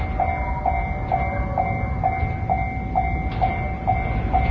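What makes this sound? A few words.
crossing bell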